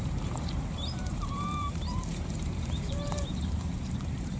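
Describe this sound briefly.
Baby monkeys giving several short, faint chirping calls.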